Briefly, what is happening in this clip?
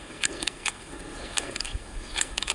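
Secateurs snipping through heather stems: a long series of sharp, irregularly spaced snips.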